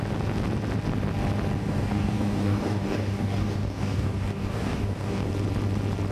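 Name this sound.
drone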